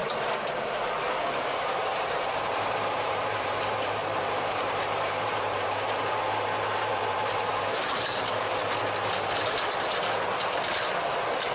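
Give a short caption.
Kubota 75-horsepower tractor driving on a paved road, heard from inside its cab: a steady engine and drivetrain drone with scattered sharp rattles and clicks from the cab.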